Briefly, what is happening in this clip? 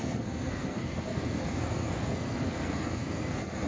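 Steady road, tyre and engine noise of a car cruising on a highway, heard from inside the car.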